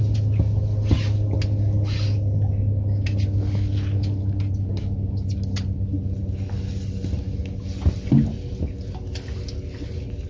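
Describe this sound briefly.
Steady low engine drone from the boat idling, its pitch sagging slowly.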